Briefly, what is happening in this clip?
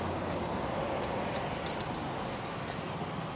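Steady road-traffic noise from passing vehicles.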